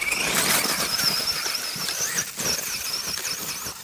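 Electric motor and gear whine of an Axial Wraith RC rock crawler being driven, a high whine that wavers up and down in pitch as the throttle is worked.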